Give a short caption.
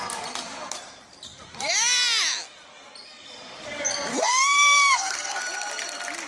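Basketball being dribbled on a hardwood gym floor amid players' sneakers squeaking and background chatter in the gym.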